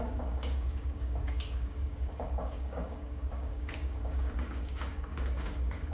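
Light scattered clicks and taps of small pottery trimming tools being handled at the wheel, with a soft knock right at the start, over a steady low hum.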